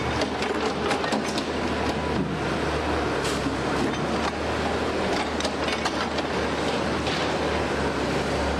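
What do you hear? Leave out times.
Diesel engine of heavy earthmoving machinery running steadily under load, with frequent knocks and scraping clatter of broken foundation rubble.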